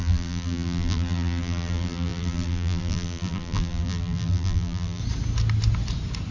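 Light clicks of a small screwdriver turning a screw into the plastic battery cover of a toy train engine, over a steady low rumble.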